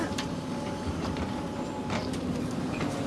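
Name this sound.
excavator engine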